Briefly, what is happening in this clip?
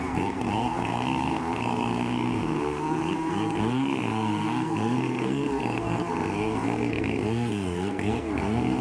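Steady hiss of rain.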